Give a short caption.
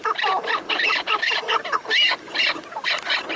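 Chukar partridges calling in fast runs of repeated clucking notes.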